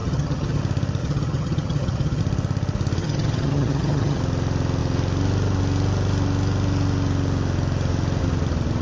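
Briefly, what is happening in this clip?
Petrol engine of a Champion rotary lawnmower running unattended at a steady speed with its throttle clamped, on a test run after water was found in its oil.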